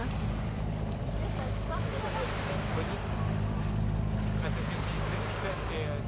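A sailboat's auxiliary engine running steadily under way, a low even drone, over a steady hiss of water and wind.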